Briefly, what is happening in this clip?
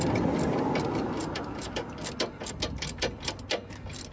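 Hand ratchet wrench clicking rapidly as the mounting nut of a replacement semi-truck air spring is tightened down.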